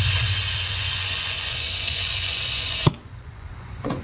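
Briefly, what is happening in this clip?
Compressed-air venturi vacuum coolant refill tool hissing steadily on the coolant reservoir as it pulls vacuum on the cooling system, over a low hum that fades.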